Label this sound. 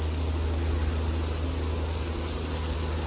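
background rumble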